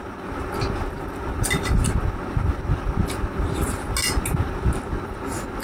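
Fingers mixing rice on a stainless steel plate, scraping and tapping the metal, with scattered small clinks; the sharpest, with a short ring, comes about three and a half seconds in.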